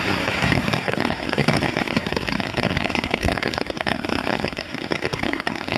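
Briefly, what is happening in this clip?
Heavy tropical rain. It starts as an even, loud hiss.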